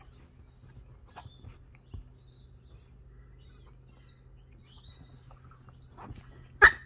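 A small puppy and a cat scuffling on a sofa: faint high chirps and soft rustles, then one short, sharp, loud yelp about seven seconds in.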